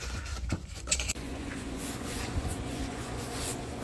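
A few short clicks and rubbing noises about a second in, then a steady low hum.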